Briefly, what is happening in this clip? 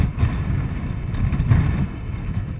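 Wind buffeting the microphone on a moving Honda Forza 125 scooter, mixed with the scooter's engine running at road speed.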